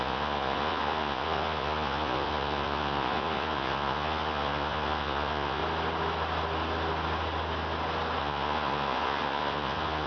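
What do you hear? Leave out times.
Diesel train engine running as the train pulls slowly away, heard from on board.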